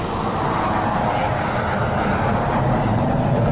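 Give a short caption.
Engine noise of an aircraft passing overhead.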